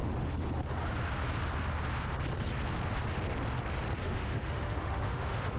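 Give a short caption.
Harley-Davidson Softtail's V-twin engine running under way. It eases off and runs lower for a while.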